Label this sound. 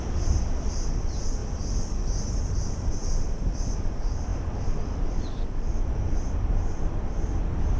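insects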